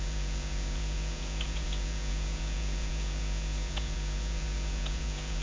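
Steady electrical mains hum on the recording, with a few faint clicks of keyboard keys scattered through it.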